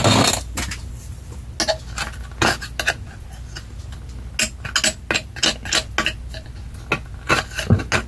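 Irregular scratching and small clicks as old, crumbling clay filler is picked and scraped out of a statue's cape, flaking off as it goes.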